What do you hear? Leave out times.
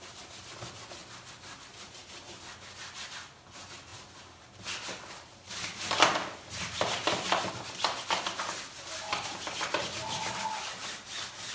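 Damp soapy cloth rubbed back and forth over the fabric seat back of a swing bassinet.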